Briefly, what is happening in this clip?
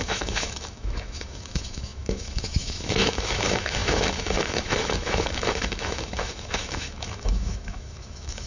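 Hands crushing and crumbling blocks of gym chalk in a tray of loose chalk powder: dry, crunchy crackling with scattered sharp snaps as pieces break apart.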